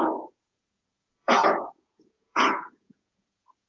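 A person coughing three times in short, loud bursts, the second and third sharper than the first.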